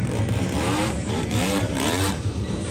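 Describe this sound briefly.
Engine of a flying RC model airplane, its pitch repeatedly rising and falling over a steady low rumble.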